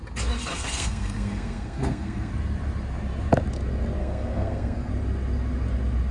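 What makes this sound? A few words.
car engine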